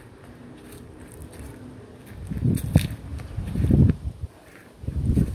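Footsteps through an overgrown yard, heard as dull low thuds about every second and a half from halfway in, with a sharp click among them.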